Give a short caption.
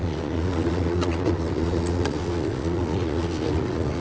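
Steady engine and road noise of a car driving along at an even speed, with a few faint clicks.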